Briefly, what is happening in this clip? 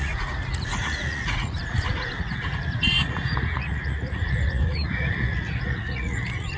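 Birds calling throughout in many short chirps and calls, over a steady low rumble.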